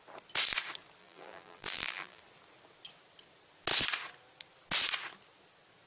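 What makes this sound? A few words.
rifle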